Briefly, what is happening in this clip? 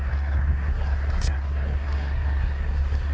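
Steady low rumble of the heavy-haul trucks' engines running, with wind buffeting the microphone.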